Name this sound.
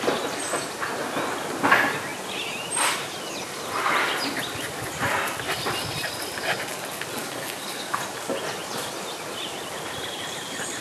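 animal calls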